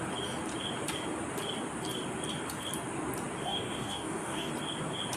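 Steady background hiss, with a faint high-pitched chirp repeating about twice a second and a few light clicks.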